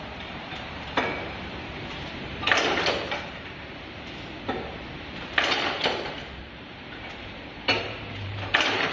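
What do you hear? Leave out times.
Brake lining and clutch facing automatic riveting machine setting rivets through a brake lining on its shoe.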